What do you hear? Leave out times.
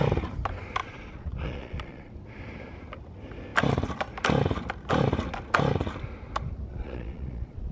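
Old Stihl chainsaw being pull-started with starting fluid.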